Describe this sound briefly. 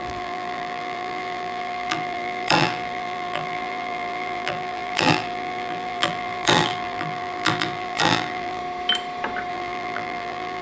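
Hammer striking a blunt-nosed chisel held against a steel camshaft.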